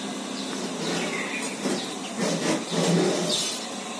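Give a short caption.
Birds chirping now and then, with a few short clattering knocks in between.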